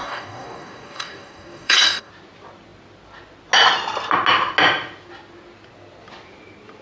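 Dishes and a fluted foil tart tin being set down and handled on a stone countertop. There is one brief clatter about one and a half seconds in, then a run of four or five sharp clinks a couple of seconds later.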